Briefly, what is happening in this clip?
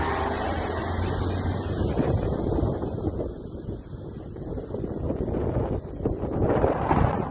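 Indistinct voices of people talking over steady vehicle engine noise.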